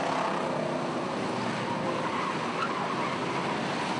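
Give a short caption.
A pack of V8 enduro stock cars racing together, their engines running in a steady, dense blend.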